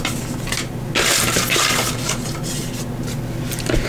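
Folded paper slips rustling as a hand rummages through them in a bowl. There is a short burst of rustling about a second in, then faint handling.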